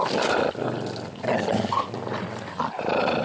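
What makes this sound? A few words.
dog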